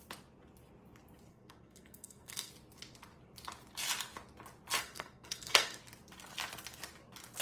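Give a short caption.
Plastic packaging crinkling and crackling in the hands as a styling cape's packet is opened and the cape pulled out. The crackles come irregularly.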